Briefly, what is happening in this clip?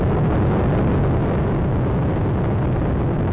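Space Shuttle Atlantis's rocket boosters and main engines during ascent: a steady, deep roar.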